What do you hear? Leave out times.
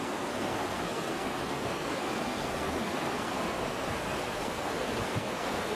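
River water rushing and splashing over rocks in small cascades, a steady full rush.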